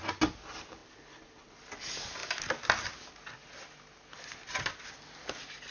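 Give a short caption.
An LG Gram 16-inch laptop's bottom cover being handled and pried at by hand: scattered clicks, knocks and short scrapes against its edges and tabs.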